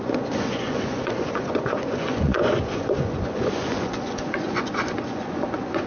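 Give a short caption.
Light clicks and taps at irregular intervals as small bolts are fitted and threaded into the plastic timing cover of a Subaru 2.5-litre engine.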